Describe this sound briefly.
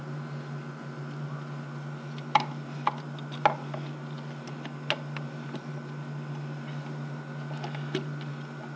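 Hands working hoses, clips and fittings in a 1988 Corvette engine bay: scattered sharp clicks and light taps of plastic and metal parts.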